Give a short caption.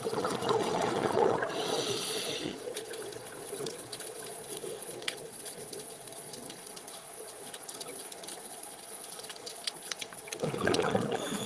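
Scuba diver breathing through a regulator underwater.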